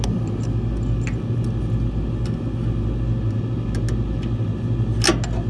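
Small metallic clicks of pliers working the choke linkage on a riding mower's carburetor, over a steady low hum. About five seconds in comes one sharp metallic snap, the spring-loaded choke lever slipping out of place.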